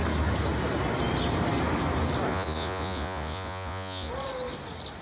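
Outdoor ambience of indistinct voices over a low traffic-like rumble, fading out steadily towards the end.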